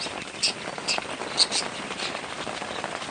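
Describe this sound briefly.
Rain falling on a clear plastic cover overhead: a steady hiss with scattered, irregular drop ticks.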